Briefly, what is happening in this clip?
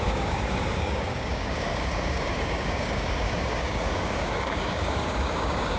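Steady rushing of flowing water, with a low rumble underneath.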